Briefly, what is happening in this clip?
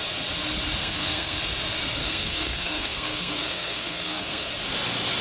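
Shop-built wide-cut bandsaw mill running, its blade sawing through an elm log: a steady hissing whir over a faint electric-motor hum.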